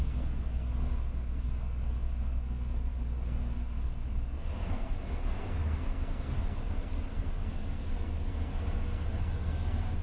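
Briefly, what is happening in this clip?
Steady heavy rumble of a bus's diesel engine with road and cabin noise, heard from inside the moving bus, the engine note drifting slowly up and down.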